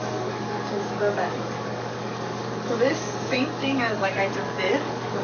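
A steady low hum, like a fan or air conditioner in a small room, runs under a woman's voice speaking in short, soft phrases from about half a second in.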